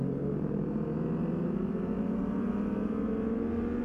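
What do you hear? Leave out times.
Kawasaki ZX-6R (636) inline-four sportbike running under way.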